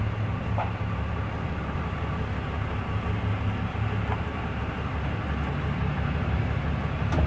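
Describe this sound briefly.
Pickup truck engine running steadily at low speed while reversing.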